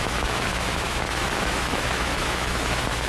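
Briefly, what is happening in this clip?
Old-film soundtrack noise: a steady hiss and low hum with scattered crackles and pops.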